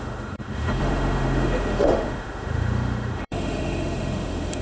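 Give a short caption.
A car tyre rolling slowly over a series of objects on asphalt, crushing them.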